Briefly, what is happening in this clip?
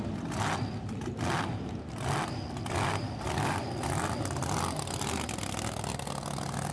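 Supercharged Ford Hemi V8 in a drag-racing altered running through open individual exhaust pipes. A long stretch of steady running has its pitch climbing as the car rolls down the strip.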